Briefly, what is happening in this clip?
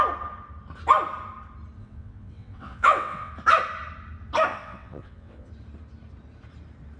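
A French bulldog barking at a longboard on the floor: about ten short, sharp barks in loose groups.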